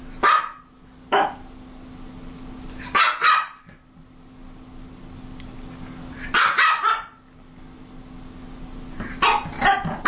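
Japanese Chin, a small toy dog, barking: short sharp barks, singly or in quick pairs, repeating every one to three seconds.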